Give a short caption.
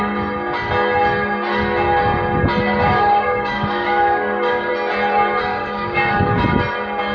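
Four church bells ringing together as a partial peal, their strokes overlapping in continuous, steady ringing over a sustained low hum.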